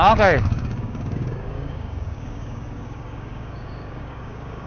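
Yamaha FZ25 single-cylinder motorcycle engine running at low speed in town traffic, a steady low rumble. A voice calls out briefly about half a second in.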